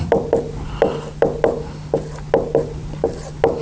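Marker pen writing numbers on a whiteboard: a quick series of short sharp taps and strokes as each figure is written.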